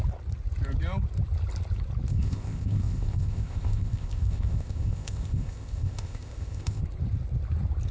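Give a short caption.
Wind buffeting the microphone in a steady, gusty low rumble, with occasional light clicks and knocks as split wood is set on a small campfire.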